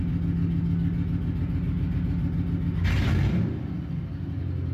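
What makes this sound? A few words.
car engine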